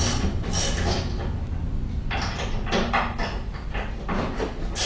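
Hand work on a new snowblower's handle hardware: a string of short, uneven clicks, scrapes and rattles of hand tools and parts.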